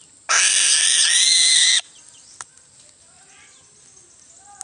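An eagle gives one loud, harsh scream about a second and a half long, starting just under half a second in. Faint chirps of small birds come and go around it.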